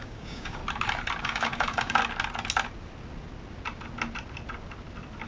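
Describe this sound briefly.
Soft, light taps across the keys of a HIWINGS HI200 60% blue-switch mechanical keyboard, giving faint clicks of the keycaps in quick flurries.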